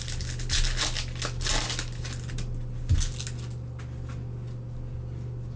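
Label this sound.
card pack wrapper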